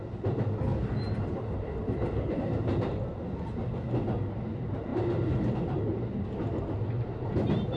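JR West 223-series electric train running at about 57 km/h, heard from the driver's cab: a steady rumble of wheels and running gear, with irregular clacks as the wheels cross rail joints and pointwork. A brief high squeal near the end.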